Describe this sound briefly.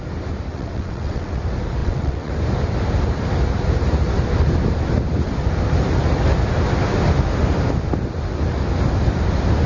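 Wind buffeting the microphone over the rush of water from a boat's wake, with a low rumble underneath.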